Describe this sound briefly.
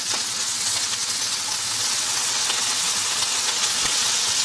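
Food sizzling in a hot frying pan. First an egg frying gently with some crackles.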